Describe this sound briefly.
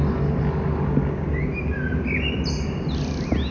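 Outdoor city ambience.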